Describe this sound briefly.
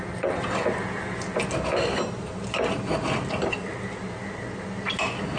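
Plates and a metal spoon clinking and knocking as dishes are set down and handled on a counter.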